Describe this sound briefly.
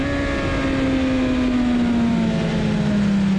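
BMW S1000RR inline-four sportbike engine running hard under the rider, with wind rush.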